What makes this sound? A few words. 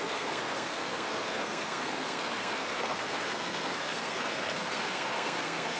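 ambience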